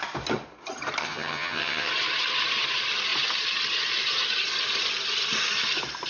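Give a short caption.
Countertop soda maker carbonating a bottle of water: a few sharp mechanical clicks.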